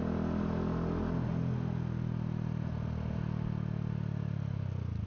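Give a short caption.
Yamaha MT-125's single-cylinder four-stroke engine heard from on board, running hard under load. Its pitch climbs and drops several times as the revs rise and fall.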